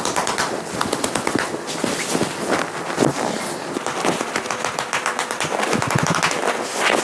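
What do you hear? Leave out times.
Satin-gloved hands clapping and scrunching long curly hair set stiff with dried gel, breaking the crunchy gel cast: quick runs of crisp clicks and pats.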